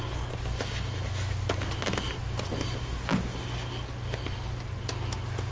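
Rubber buckle overshoe being tugged on over a boot, its metal buckles handled: a few short clicks and faint rubbing, with one louder click a little past halfway, over a steady low hum.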